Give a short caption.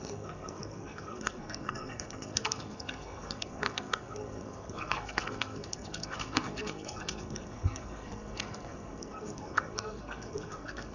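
Small scissors snipping through clear self-adhesive plastic film laminated over a paper sheet, trimming its edges: an irregular run of short, crisp snips, a few louder than the rest.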